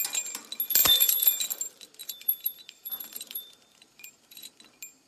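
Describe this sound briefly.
A pet bird plays with a hanging cage toy: a small metal bell jingles and rings over and over among knocks and rattles of the toy.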